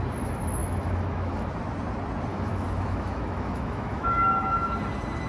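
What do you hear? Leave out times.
Streetcar rolling slowly past with a steady low rumble.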